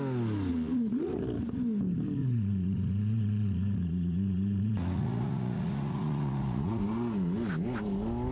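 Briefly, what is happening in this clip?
Lamborghini V12 engines. First a blip of revs that drops back.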